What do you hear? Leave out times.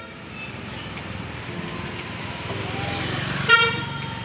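Basuri telolet horn on a Hino tour coach sounding in short broken-off blasts, about five of them with gaps between, the coach's engine running in the pauses. The horn sounds in fits and starts, which an onlooker puts down either to the button being pressed that way or to an error in the horn.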